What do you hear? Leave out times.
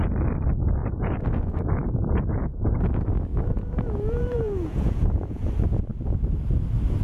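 Wind buffeting the microphone: a loud, gusting low rumble that runs throughout.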